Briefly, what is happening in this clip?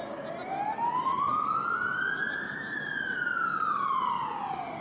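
An emergency vehicle siren wailing.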